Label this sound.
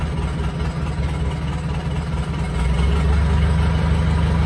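tractor engine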